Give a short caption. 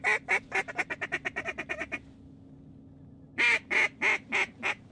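Mallard hen duck call blown by a hunter: three sequences of loud, nasal quacks.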